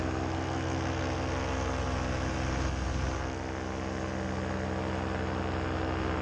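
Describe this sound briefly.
Paramotor engine and propeller running steadily at cruise power in flight.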